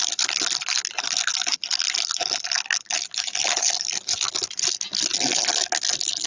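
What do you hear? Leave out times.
Plastic cello wrapper of a trading-card pack being torn open and crinkled by hand.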